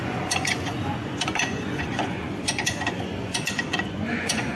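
Hand wrench working a bolt on a Tata Indica's front wheel hub: a string of sharp metallic clicks, irregular and often in quick pairs, as the bolt is tightened.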